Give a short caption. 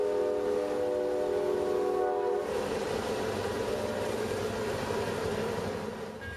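A diesel locomotive's multi-chime air horn sounding for the grade crossing.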